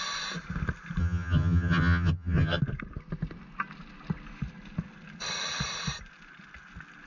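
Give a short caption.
Scuba diver breathing underwater, heard at close range: gurgling exhaust bubbles.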